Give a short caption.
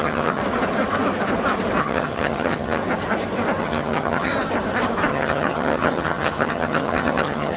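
A large flock of domestic ducks quacking continuously, many calls overlapping into a steady chorus.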